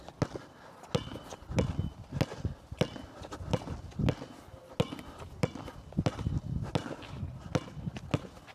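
A basketball being dribbled on a hard outdoor court in the two-dribbles-then-through-the-legs drill. It makes sharp, evenly spaced bounces, about three every two seconds.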